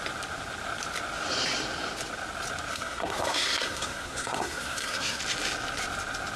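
Rustling and light taps from a burlap ribbon bow and transfer-tape sheets being handled and moved over a wooden round, loudest for about a second midway, over a faint steady high hum.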